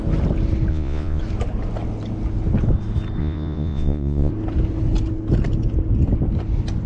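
Wind rushing over the microphone on open water, with a steady low drone underneath and scattered small knocks throughout.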